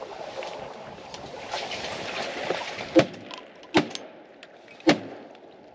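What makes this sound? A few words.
knock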